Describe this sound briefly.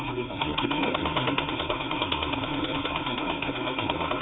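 Janome-made New Home manual zigzag sewing machine with all-steel gear drive, sewing a zigzag stitch through cotton sheeting, its hook and bobbin following the zigzag back and forth.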